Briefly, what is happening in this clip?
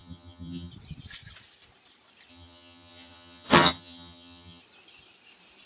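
Scissors snipping and cardboard pieces being handled on a table.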